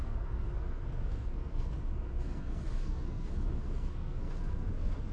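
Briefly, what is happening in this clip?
Wind buffeting the microphone on a cruise ship's open upper deck at sea: a steady low rumble, with a faint steady hum underneath.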